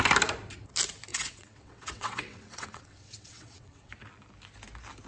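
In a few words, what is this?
bubble wrap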